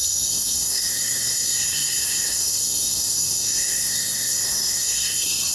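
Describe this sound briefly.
A steady chorus of insects: a continuous high shrill.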